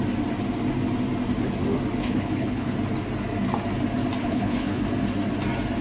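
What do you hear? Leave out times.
Steady low mechanical hum, with a few faint soft knocks as marinated chicken pieces are laid into a pot of turmeric spice paste.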